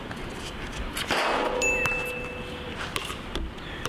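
A metallic clang about a second in, followed by a ringing tone that holds for over a second and then cuts off, over a steady background hiss.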